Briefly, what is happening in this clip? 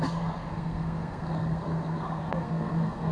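Racing powerboat engine running flat out across the lake, heard from a distance as a steady low drone that wavers slightly in pitch, with a few sharp clicks over it.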